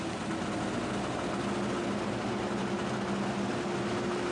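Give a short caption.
City street traffic.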